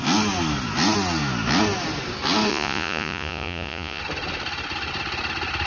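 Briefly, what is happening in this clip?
Motocross dirt-bike engines revving up and down, rising and falling in pitch.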